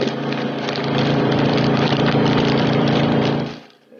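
Thin clear plastic wrap crinkling and rustling as it is handled and folded around soft dough, stopping shortly before the end. A steady low hum runs underneath.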